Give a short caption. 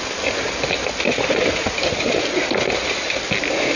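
Uneven footsteps on a dirt trail with the knocks and rattles of mountain bikes being pushed uphill over roots.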